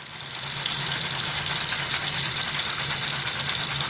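Soapy hands being scrubbed together with a loofah over a bathroom sink: a steady wet rubbing hiss, with a constant low hum underneath.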